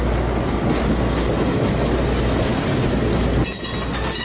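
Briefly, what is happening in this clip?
Steel-wheeled passenger coaches rolling past close by, wheels clacking over rail joints.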